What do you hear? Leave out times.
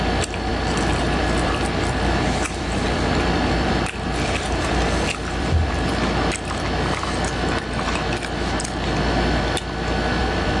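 Close-miked chewing of a crunchy taco with tripas: steady crunching and crackling with wet mouth sounds.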